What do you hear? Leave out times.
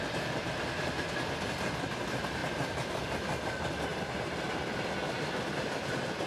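A long train running past at steady speed, its wheels clattering continuously on the rails.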